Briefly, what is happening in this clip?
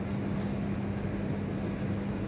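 A steady low machine hum with a constant drone, unchanging in level, like a motor or compressor running nearby.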